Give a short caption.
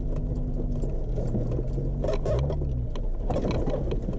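Off-road 4x4's engine running at low revs over a rough trail.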